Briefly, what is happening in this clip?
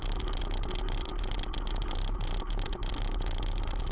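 Continuous loud rumble of a mountain bike riding over a gravel track, heard through a handlebar-mounted camera: wind buffeting the microphone, mixed with tyres on loose stones and the rattle of the bars.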